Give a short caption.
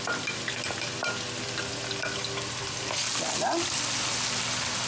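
A wooden spatula knocks and scrapes against a glass bowl and a stainless steel skillet as chopped green peppers and chilies go into hot oil, a string of light irregular clicks.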